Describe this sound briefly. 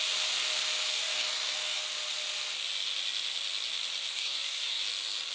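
Handheld angle grinder cutting through a bent bolt on a bicycle hub's chainring mount. It gives a steady motor whine under a loud hiss of grinding.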